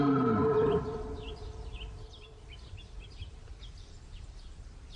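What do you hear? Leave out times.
Calls of a large member of the deer family, moose by the title: three short calls that rise and fall in pitch.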